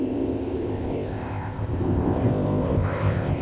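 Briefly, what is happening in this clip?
MotoGP racing motorcycle engine at high revs, its pitch sliding slowly downward.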